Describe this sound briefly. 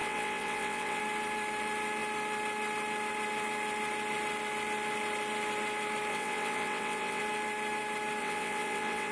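Homemade 4-axis CNC machine's spindle running with an end mill cutting a rotating wooden sphere: a steady whine over the hiss of the cut.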